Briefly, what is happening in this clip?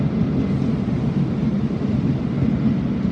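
SOB Traverso electric multiple unit (Stadler FLIRT) pulling out and rolling slowly past: a steady rumble of wheels and running gear on the track, with a thin steady high tone running above it.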